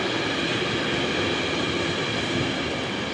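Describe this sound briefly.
Container freight wagons rolling past close by.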